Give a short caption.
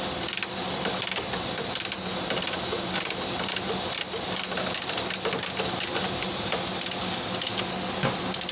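A 19 mm ratcheting box wrench clicking as it is worked back and forth to tighten a nut.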